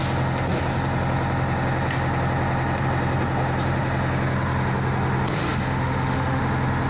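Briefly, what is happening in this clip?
Fire engine's engine running steadily at idle.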